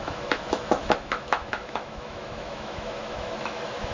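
A utensil clicks against a plastic mixing bowl while stirring thick hush puppy batter: a quick run of taps that stops about two seconds in. A steady whirring hum runs underneath.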